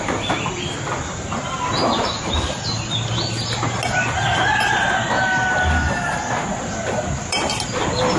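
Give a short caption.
Chickens calling in the background, a rooster crowing and hens clucking, with a few sharp knocks.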